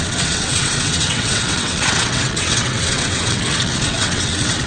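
Wire shopping cart rolling over a hard store floor, its wheels rumbling and the basket rattling with many small clicks.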